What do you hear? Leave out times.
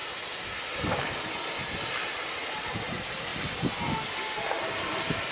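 Steam locomotive Er797-86 arriving slowly, its steam hissing steadily and growing louder as it approaches, with a few low thumps from the running gear.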